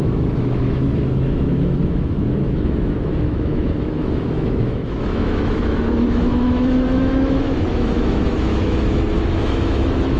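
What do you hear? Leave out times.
Motorcycle engine running at road speed under a constant rush of wind noise, its note rising and falling as it speeds up and eases off.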